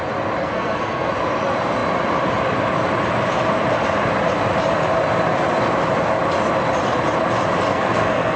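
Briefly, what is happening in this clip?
TRAX light-rail train running slowly past: a steady rumble of the cars on the rails with two held tones above it.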